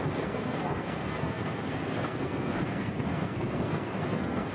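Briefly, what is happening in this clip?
BR Class 52 'Western' diesel-hydraulic locomotive D1013 passing close by.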